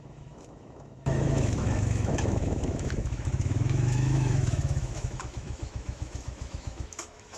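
Motorcycle engine running as the bike rides along, cutting in suddenly about a second in with a rapid pulsing beat, then fading out near the end.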